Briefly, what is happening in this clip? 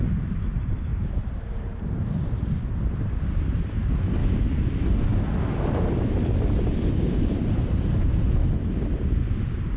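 Wind from a paraglider's airspeed buffeting a GoPro action camera's microphone: loud, steady rushing noise, heaviest in the low end, swelling and easing in gusts.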